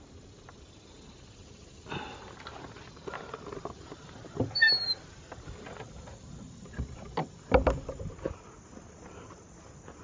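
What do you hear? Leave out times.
Steady high chirring of crickets and other insects, under scattered wooden knocks and clatter as a small log smokehouse's wooden door is handled. A short sharp squeak.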